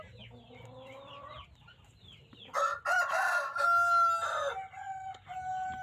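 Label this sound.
rooster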